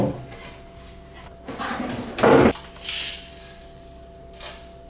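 A handful of short knocks, rattles and a brief scrape from handling the plywood keyboard stand and its hardware, the loudest about two and a half seconds in. A faint steady hum comes in about halfway through.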